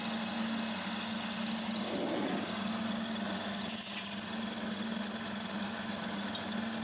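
Floating fish feed extruder running steadily: a continuous machine drone with a steady hum from its electric motor and screw.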